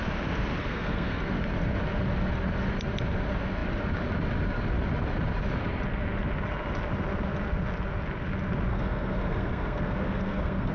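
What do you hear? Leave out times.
Steady rumbling noise of a camera travelling along a paved trail: wind on the microphone and wheels on asphalt, with a faint steady hum underneath. A few light clicks come through it.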